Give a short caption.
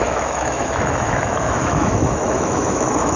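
Crickets trilling steadily at dusk, a continuous high-pitched trill, over a steady rushing noise of wind and movement.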